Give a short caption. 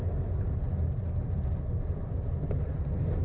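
Wind buffeting a GoPro's microphone on a bicycle at road-race speed: a steady low rumble, with a few sharp clicks scattered through it.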